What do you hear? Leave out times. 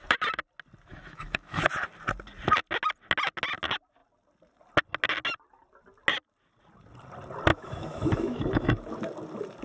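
Scuba diver breathing underwater through a regulator: long rushes of exhaled bubbles, with runs of short clicks and knocks between the breaths.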